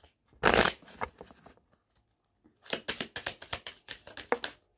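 A deck of reading cards being shuffled by hand: a couple of short bursts of flicking cards, then a longer run of rapid flicking from about two and a half seconds in that stops about a second before the end.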